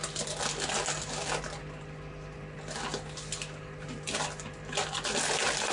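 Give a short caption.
Crinkling and rustling of a plastic bag, with green onion stalks being pulled out and peeled by hand. It comes in two spells of crackling, with a quieter pause in between.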